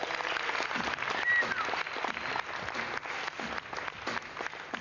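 Audience applauding, loudest about one and a half seconds in, then easing off a little.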